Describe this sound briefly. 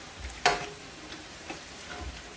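Hot oil sizzling and crackling in a frying pan as cornmeal-battered fish pieces fry, with scattered small pops.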